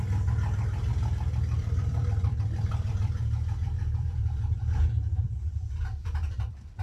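A GM truck's fuel-injected engine, with a cleaned injection spider and new fuel pump and filter, idling steadily on its first run after four and a half years of sitting. A few sharp clicks come near the end as the sound drops in level.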